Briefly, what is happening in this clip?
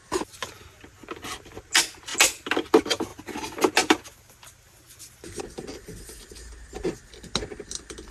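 Hands working with tools and parts: scattered clicks, knocks and rattles with rustling.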